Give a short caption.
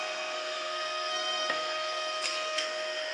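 Stick welding with a 3/32-inch electrode on an inverter welder set at about 50–55 amps.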